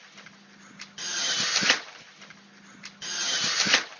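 A high-speed RC car's motor whine builds quickly as it rushes in, then cuts off suddenly with a sharp crack of impact. This happens twice, about two seconds apart.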